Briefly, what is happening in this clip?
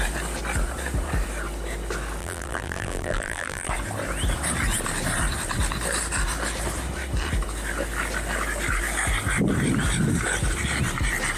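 French bulldogs panting and snuffling while moving about close by.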